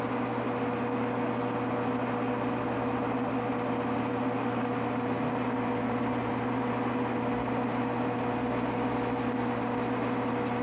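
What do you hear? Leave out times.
Metal lathe running with a steady hum from its motor and gearing while a ground radius form tool cuts a rounded edge on a spinning aluminum cap blank.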